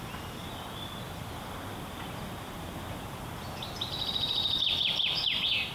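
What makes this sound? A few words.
bird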